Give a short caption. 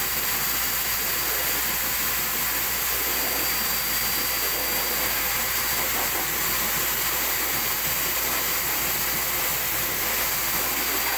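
High-velocity pet dryer blowing air through its hose nozzle onto a dog's coat: a steady whooshing hiss with a thin high whine running through it.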